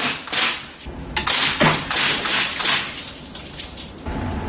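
CO2 airsoft Uzi firing rapid shots in two clusters, the second starting about one and a half seconds in, with water balloons bursting and water splashing. The shooting stops as the CO2 cartridge runs out of gas.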